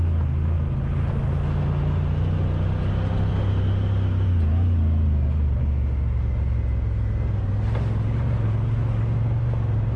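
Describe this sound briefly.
Honda Talon side-by-side's parallel-twin engine running under varying throttle, its pitch rising and falling repeatedly, over the noise of tyres on a gravel trail.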